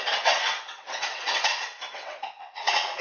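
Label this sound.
dishes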